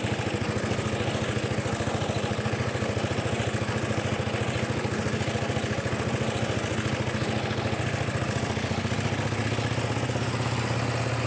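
Petrol engine of a vintage 1930s Dennis Z-type cylinder mower running steadily under way, with a fast, even chug.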